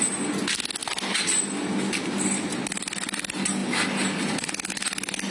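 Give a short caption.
Thin sheet-metal channel-letter strip being handled and tack-welded on a laser welding machine: irregular metallic clicks and scrapes over the machine's steady low hum.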